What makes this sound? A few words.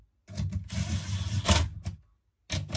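impact driver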